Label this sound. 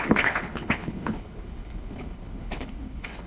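applause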